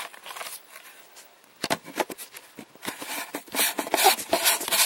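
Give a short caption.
Close-up handling noise on a camcorder as a lens is unscrewed from its front and a fisheye converter lens is screwed onto it: scraping, rubbing and clicking right at the microphone.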